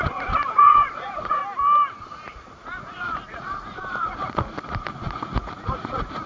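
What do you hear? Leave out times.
A flock of geese honking, many short calls overlapping throughout, with scattered knocks and thuds close to the microphone.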